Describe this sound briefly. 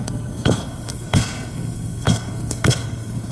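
A black walnut struck repeatedly with a hand-held stone on a larger rock to crack its hard shell.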